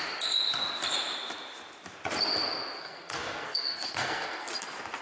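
A foot-tennis ball being kicked and bouncing on a sports-hall floor: several sharp, echoing thuds at uneven intervals, with short high-pitched squeaks of shoes on the hall floor in between.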